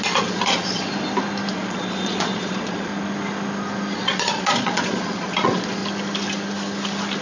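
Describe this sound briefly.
A metal ladle clinking against an aluminium stockpot and a stainless steel pan as broth is scooped and poured, in short clusters of sharp clinks. A steady hum runs underneath.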